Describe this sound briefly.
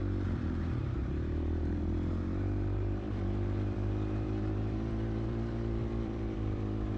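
KTM 350 XC-F single-cylinder four-stroke dirt bike engine, heard from on the bike, its pitch rising and falling steadily as the throttle is worked along the trail.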